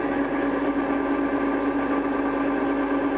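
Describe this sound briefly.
Old Wilson 7½ x 36 lathe running steadily in its top spindle speed of 477 rpm, its headstock gearing making a steady whine.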